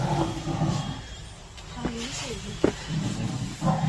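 Short snatches of a person's voice, with low bumping noises before and after.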